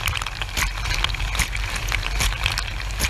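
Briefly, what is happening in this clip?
Dishwasher wash pump running with a steady low hum while the lower spray arm shoots jets of water, the spray hissing and splashing with many sharp ticks of drops striking close by.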